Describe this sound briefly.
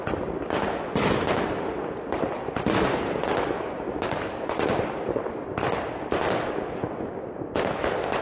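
Fireworks going off in quick, irregular succession, each bang trailing off into crackle.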